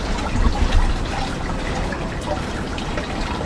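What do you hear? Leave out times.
Water trickling and dripping through a sieve of grated manioc pulp into a basin as the pulp is worked by hand, a continuous patter of small drips.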